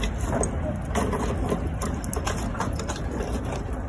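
Freshly lit lump charcoal in a barbecue grill crackling faintly with scattered small clicks, over a low steady rumble, as the coals come up to temperature.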